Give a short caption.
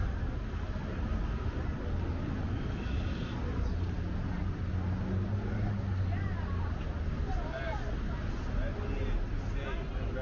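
City street ambience: a steady low traffic rumble with vehicles passing and indistinct voices.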